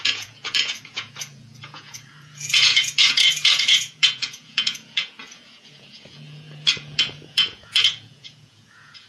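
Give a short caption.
Glass and metal bangles clinking and jangling on the wrists as hands roll dough into ropes on a steel plate.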